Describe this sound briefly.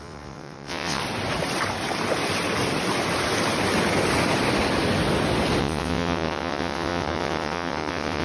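Sea surf washing onto a sandy beach.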